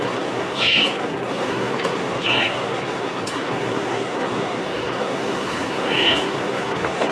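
Three short high chirps, about a half, two, and five and a half seconds in, over a steady low hum and hiss.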